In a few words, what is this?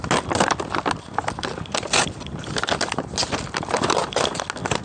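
paper bag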